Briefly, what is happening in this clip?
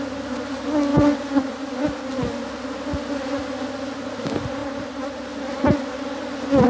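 Steady buzzing of a strong honeybee colony, many bees flying and crawling around the open hive. A few sharp taps or knocks cut through the hum.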